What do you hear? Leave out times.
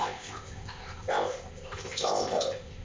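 Two American bully pit bulls play-fighting.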